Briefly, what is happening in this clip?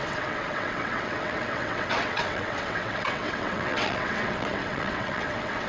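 Steady jet-engine noise on a flight line.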